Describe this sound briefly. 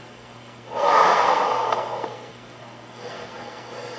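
A man's breathing while he holds an air rifle on aim: a few slow breaths.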